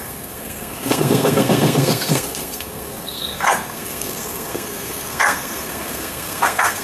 Telaya, Veracruz, Mexico - Montezuma oropendola bird call
Montezuma Oropendola (Psarocolius montezuma)singing in a tree, in the middle of a banana field. Recorded close to the village of Paso de Telaya in the state of Veracruz.
ORTF microphone setup, Schoeps CCM4 x 2 in a Cinela windscreen
Sound Devices MixPre
Sound Ref: MX-200402-03
GPS: 20.156221, -96.873653
Recorded during a residency at Casa Proal